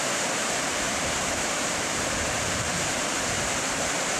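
Flowing stream water rushing steadily, an even hiss that does not change.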